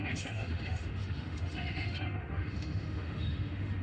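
Voices talking close by over a steady low rumble.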